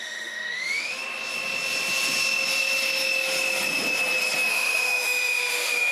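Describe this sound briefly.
Jet turbine of a T-38 Talon scale model jet spooling up for takeoff.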